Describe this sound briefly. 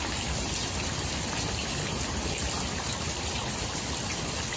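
Steady rain falling into puddles of standing water on waterlogged clay ground, with an occasional single louder drop.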